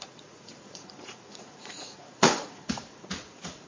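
A baby's hand patting and slapping a plastic high-chair tray: one loud knock a little past halfway, then several lighter taps about two a second.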